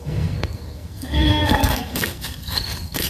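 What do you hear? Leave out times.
Fish being taken out of a nylon cast net on grass.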